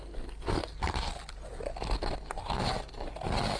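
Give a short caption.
Close-miked biting and chewing of hard freezer frost chunks: a steady run of crisp, chalky crunches.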